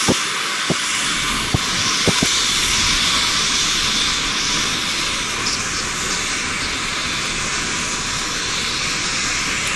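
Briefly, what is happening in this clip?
Steady hissing rush of a C-130J Super Hercules' four turboprops heard from far off.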